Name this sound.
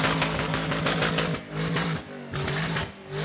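car engine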